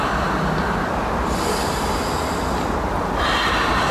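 A woman's slow, audible breathing: one long breath fading about one and a half seconds in, and the next breath starting about three seconds in.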